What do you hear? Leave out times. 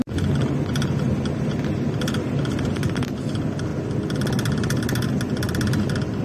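Engine and road noise heard from inside a moving vehicle's cabin.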